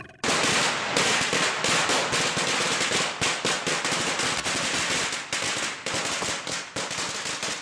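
A string of firecrackers going off in a rapid, dense crackle of pops and bangs, opening with a loud bang, then running for about eight seconds and growing gradually quieter near the end.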